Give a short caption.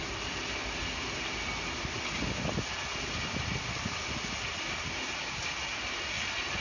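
Stone crushing plant running: the cone crusher, vibrating screen and belt conveyors make a steady mechanical din with a low rumble and a constant high whine.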